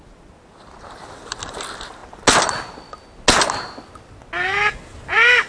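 Two 12-gauge shotgun shots about a second apart, from an Armsan 612 semi-automatic, followed by a duck quacking repeatedly, about two to three quacks a second.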